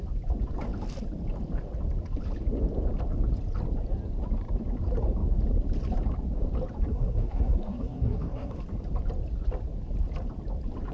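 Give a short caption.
Wind buffeting the microphone in a steady low rumble, with water lapping and slapping against the hull of a small fishing boat in light ticks.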